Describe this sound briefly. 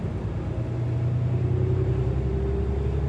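Interior of a New Flyer Xcelsior XD40 diesel bus under way.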